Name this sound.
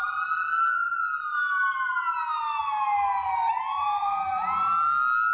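siren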